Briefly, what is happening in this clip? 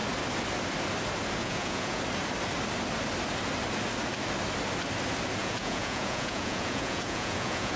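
Small waterfall on a rocky stream, water rushing in a loud, steady hiss.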